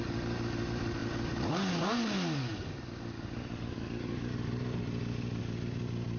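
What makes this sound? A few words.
motorcycle engine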